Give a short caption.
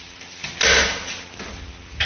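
Scattered knocks, thumps and clicks of doors and fittings being handled.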